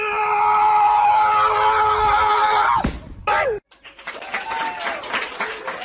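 Dog howling: one long high howl held for about three seconds that drops away at the end, then shorter howls that rise and fall.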